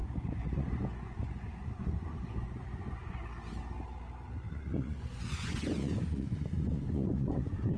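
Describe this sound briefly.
Truck engines labouring up a steep dirt hill road.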